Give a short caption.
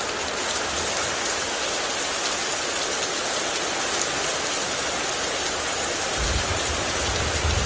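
Heavy rain falling steadily in a thunderstorm.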